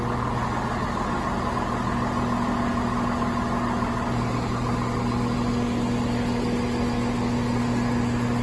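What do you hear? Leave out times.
Chiltern Railways Class 168 diesel multiple unit moving slowly past the platform, its underfloor diesel engines running with a steady low hum.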